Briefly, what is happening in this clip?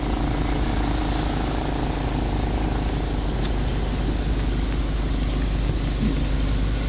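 Steady low rumble with a faint steady hum, unchanging throughout.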